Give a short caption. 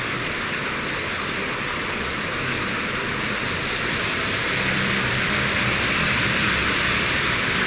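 Heavy rain shower falling steadily, a dense even hiss, with a low hum coming and going underneath.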